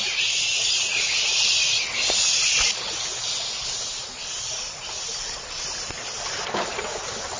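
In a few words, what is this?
insects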